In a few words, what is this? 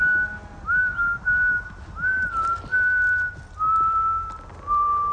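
whistling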